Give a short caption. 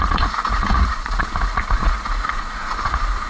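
Ride down a leaf-covered forest trail, heard from the onboard camera: a steady rushing noise with a constant whine, frequent knocks and rattles as it goes over bumps, and wind rumbling on the microphone.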